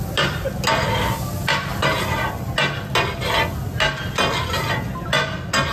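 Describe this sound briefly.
Fish katakat frying on a large iron tawa.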